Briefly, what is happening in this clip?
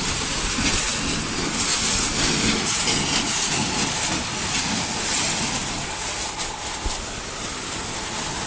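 Water jetting from a hose spray nozzle against a tractor's steel wheel rim and tyre: a steady hiss of spray.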